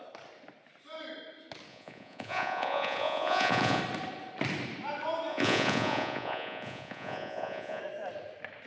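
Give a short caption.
Futsal ball kicked and bouncing on a wooden sports-hall floor.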